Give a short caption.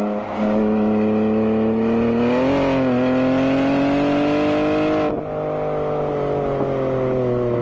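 The twin-turbo inline-six of a manual BMW G80 M3, fitted with a non-resonated single midpipe, pulling hard on track. Its pitch rises and falls repeatedly through acceleration, lift-offs and gear changes.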